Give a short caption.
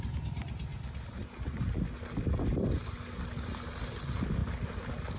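Wind buffeting the microphone.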